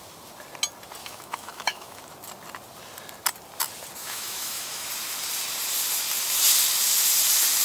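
A few light clicks and scrapes of a knife against a cast-iron ridged grill pan as a buttered cheese toastie is turned. About halfway through, a sizzling hiss builds and then holds as the freshly turned, buttered side fries on the preheated grill.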